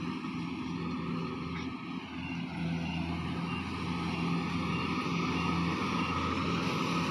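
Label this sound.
combine harvester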